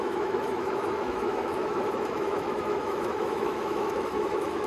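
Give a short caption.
Three-rail model train running on its track, a steady hum of motor and rolling wheels.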